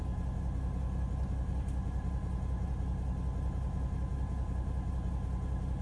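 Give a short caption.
Fishing boat's engine running steadily with a low drone, a faint steady whine above it and a few light clicks.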